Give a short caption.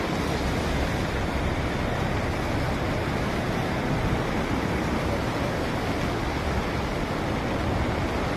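Steady rushing of a swollen, fast-flowing flooded river.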